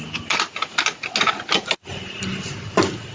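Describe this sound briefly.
Irregular clicks and light clatter of small hard-plastic machine parts being handled and fitted: a black plastic hold-down bracket with a threaded knob being put onto a router table's fence.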